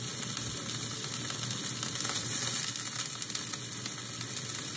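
Beef sausages frying in hot oil in a pan: a steady sizzle with scattered small crackles and pops.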